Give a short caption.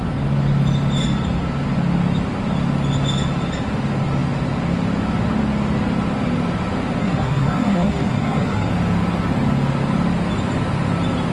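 Stationary E656 electric locomotive humming steadily with its onboard auxiliary machinery running, a deep wavering drone with a faint steady whine above it.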